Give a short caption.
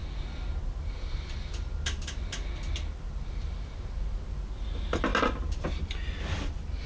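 A man breathing audibly through his nose, in soft breaths that come and go, while a razor blade scrapes and clicks a few times on a plaster of Paris mold.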